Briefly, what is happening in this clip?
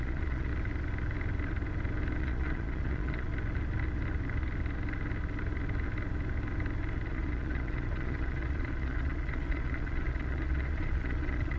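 Robinson R22 helicopter's piston engine and rotors running steadily at hover power, heard from inside the cockpit as it hover-taxis. A strong low drone with a thin steady high tone above it, unchanging throughout.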